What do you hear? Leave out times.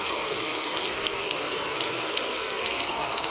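Steady rushing noise like running water or rain, with faint wavering tones layered under it.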